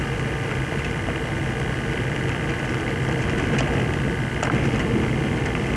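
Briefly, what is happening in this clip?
Strong wind on a camcorder microphone over breaking surf: a steady, noisy rush.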